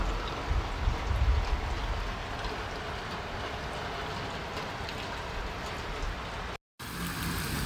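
Steady rain falling on a wet street, heard as an even hiss with low rumble on the microphone. The sound cuts out briefly about six and a half seconds in, then the rain resumes with a faint traffic hum under it.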